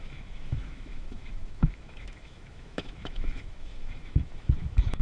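Dull thuds and a few sharper knocks on a metal jon boat as a seat is set in place and someone steps around inside the hull, the knocks coming closer together near the end.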